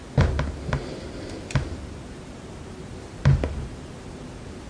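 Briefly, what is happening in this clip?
Handling noise: a short rustle.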